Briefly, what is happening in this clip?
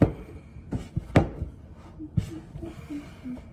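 Pretzel dough being kneaded by hand: a series of irregular thumps as the dough is pressed and pushed against the work surface.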